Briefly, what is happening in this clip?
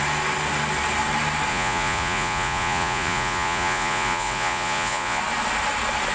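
Vertical band sawmill cutting lengthwise through a large log: a steady high whine over a hiss from the running blade.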